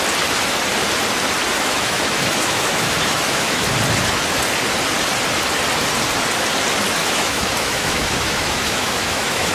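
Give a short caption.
Heavy rain falling steadily on a pool and wet rock, a dense even patter of drops.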